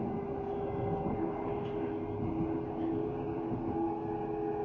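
A Stadtbahn light-rail car running along its track, heard from inside the car: an even rumble of the wheels on the rails with a steady hum from the electric drive.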